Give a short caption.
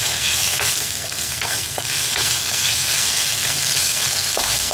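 Fish pieces and curry paste sizzling in a nonstick wok while being stirred with a wooden spatula, with frequent light clicks of the spatula against the pan.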